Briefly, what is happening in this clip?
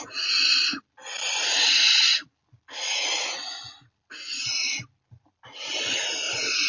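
Barn owl chicks giving harsh, rasping hiss calls.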